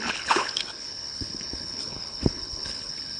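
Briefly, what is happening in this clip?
Steady high-pitched insect chorus, with light water sloshes and scattered small clicks and knocks from handling a yabby trap at the water's edge.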